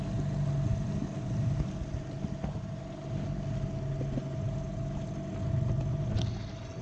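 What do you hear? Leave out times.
Small boat's outboard motor running steadily under way, with a constant whine over a low rumble. The sound starts and cuts off abruptly.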